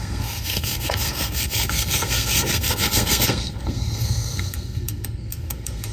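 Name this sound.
rubbing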